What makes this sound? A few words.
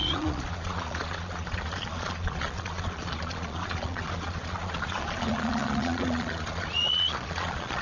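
cattle hooves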